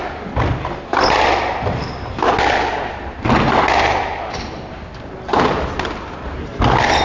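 Squash rally: sharp cracks of the racket striking the ball and the ball hitting the walls, about one every second or so, each ringing on briefly in the court. The loudest hit comes near the end.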